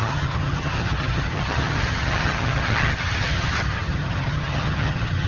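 Steady low rumble with a hiss over it that swells slightly around the middle, with no distinct events.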